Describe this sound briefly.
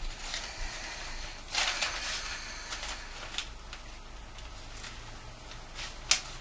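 Sheets of letter paper rustling and crackling as they are handled and unfolded.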